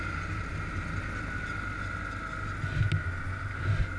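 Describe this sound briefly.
Stels 700H EFI ATV engine running under load while riding through snow, revving up and easing off several times.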